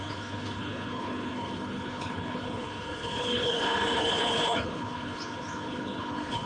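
Plastic bottle-cap injection-moulding machine running: its electric motor and hydraulic pump give a steady hum with several steady tones. About three and a half seconds in, a louder, high whining hiss lasts about a second and a half.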